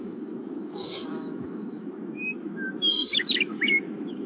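Blackbirds' sharp alarm calls as they mob a young red-tailed hawk: a single call about a second in, then a quick run of several calls a little after the middle, over a steady low rumble.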